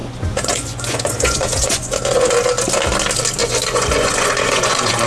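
A thin stream of engine coolant drains from under the car and splashes steadily into a stainless steel bowl, a fizzy spatter against the metal. It starts about a second in.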